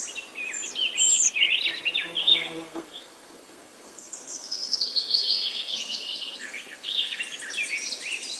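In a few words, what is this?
birds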